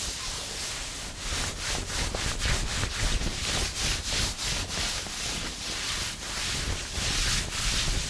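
Long fingernails scratching and rubbing over a floral-print skirt's fabric, a continuous scratchy hiss in quick repeated strokes, about two to three a second.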